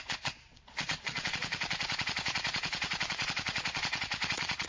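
Airsoft guns firing full auto at close range: a short burst of about seven sharp cracks, a brief pause, then a long run of rapid cracks at about fourteen a second for some four seconds that stops abruptly.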